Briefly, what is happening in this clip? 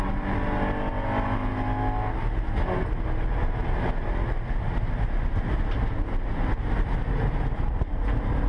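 Porsche 944 race car's four-cylinder engine heard from inside the cockpit at racing speed, under heavy road and wind noise.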